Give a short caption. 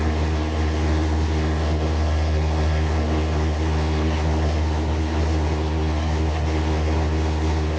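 Large band sawmill running with a steady, low hum and a hiss of noise as its band blade saws lengthwise through a big log.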